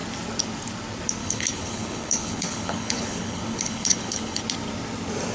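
Small, sharp plastic clicks and taps of a tiny plastic spatula knocking against a miniature plastic dish while scraping sugar into a toy pot, in a few irregular clusters.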